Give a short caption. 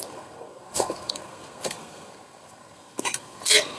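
Metal spoon and ladle scraping and clanking against a steel wok as vegetables are tossed.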